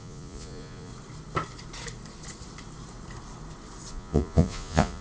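Hands handling trading cards on a tabletop: a faint click about one and a half seconds in, then three knocks close together near the end.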